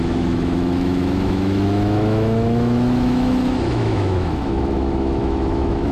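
Air-cooled 1600cc VW flat-four engine in a dune buggy pulling under way, freshly tuned with new spark plugs. Its revs climb steadily, fall away about three and a half seconds in, then hold steady.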